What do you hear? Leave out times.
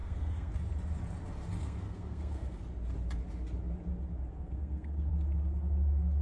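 Prairie dog biting and chewing an unripe green jujube.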